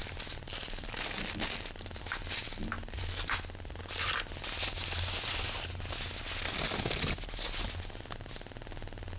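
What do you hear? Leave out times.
Plastic packaging bags crinkling and rustling as small parts are unwrapped and handled, with a few sharp clicks.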